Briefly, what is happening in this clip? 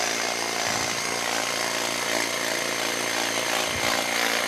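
Fixnow 500E cordless pressure washer running, its battery-powered pump whirring steadily under the hiss of the water jet hitting a fabric seat cushion.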